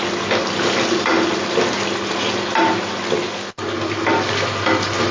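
Mutton curry frying in oil in an aluminium pressure-cooker pot, sizzling steadily as its water cooks off for the bhuna. A wooden spoon stirs and scrapes against the pot about every one and a half seconds.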